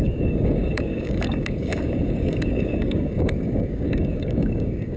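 Wind buffeting the microphone in a steady low rumble, with choppy lake water lapping and slapping against an inflatable float tube and scattered sharp ticks.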